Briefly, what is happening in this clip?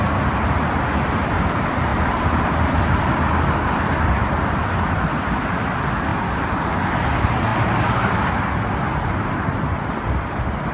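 Steady outdoor road-vehicle noise.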